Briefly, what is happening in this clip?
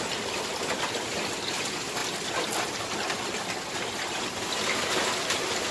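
Steady rain hiss.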